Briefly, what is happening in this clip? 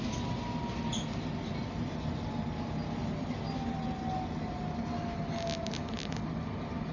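Passenger train running on the rails, heard from inside the carriage: a steady low rumble.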